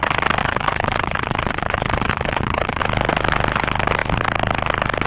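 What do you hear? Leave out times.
Eight 18-inch Ground Zero car subwoofers playing deep bass at very high level, with a dense rattling noise over it.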